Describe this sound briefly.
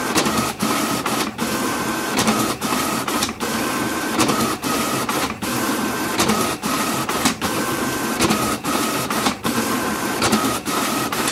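Printer running and printing page after page, with short high motor whines that come back again and again in a regular pattern over a steady mechanical whirr.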